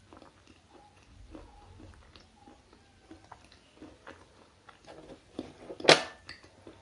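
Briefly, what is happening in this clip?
Slate pencil being bitten and chewed close to the microphone.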